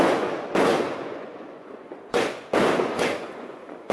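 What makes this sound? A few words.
firework cake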